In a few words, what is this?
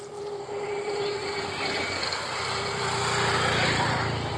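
engine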